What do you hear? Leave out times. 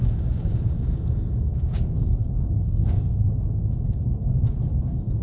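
Steady low rumble of a vehicle driving, engine and road noise heard from inside the vehicle.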